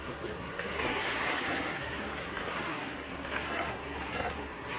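Shallow seawater at the shoreline lapping and sloshing, with a few small splashes in the second half.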